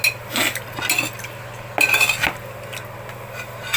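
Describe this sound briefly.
Metal cutlery clinking and scraping against a plate while eating: scattered clicks.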